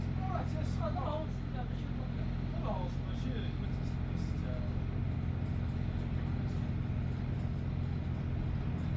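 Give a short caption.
Steady low drone of a double-decker bus's engine and running gear, heard from inside the upper deck while it drives through city traffic, with a few steady low hum tones under it.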